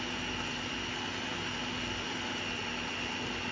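Food processor motor running steadily at speed, its blade grinding chunks of raw chicken and seasonings into a meatball paste, with a steady high whine over the churning.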